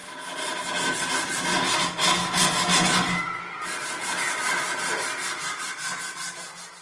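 A hand tool scraping rapidly back and forth on a clamped knife handle, several strokes a second, with a faint ringing note riding on the strokes. It stops abruptly about six and a half seconds in.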